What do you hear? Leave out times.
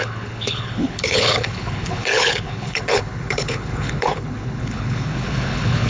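Stainless-steel slotted spoon stirring a bottle gourd curry in an earthenware cooking pot, with irregular clinks and scrapes of metal against the pot, some of them longer scrapes.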